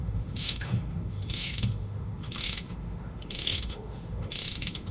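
Hand ratchet wrench clicking on its back-strokes as a bolt is turned, five short rasping bursts about a second apart.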